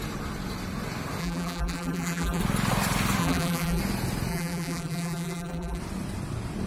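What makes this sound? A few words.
wind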